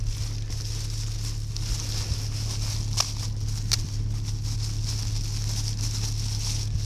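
Plastic trash bags rustling and being pushed down into a hitch-mounted cargo carrier, with a couple of sharp clicks about three seconds in, over a steady low hum.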